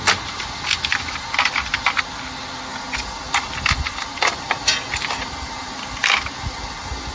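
Small metal taps and dies clicking against a plastic tap-and-die set case and each other as they are handled and picked out: a scatter of irregular light clicks, with one louder clack about six seconds in.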